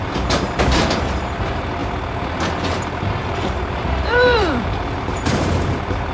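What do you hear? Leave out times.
Heavy construction-machine engine rumble.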